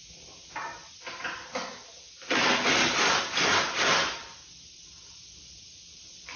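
Hand ratchet with a deep-well socket clicking through a quick run of about five strokes about two and a half seconds in, with a few lighter clicks and taps before it and near the end, as it loosens a motorcycle fuel tank mounting nut.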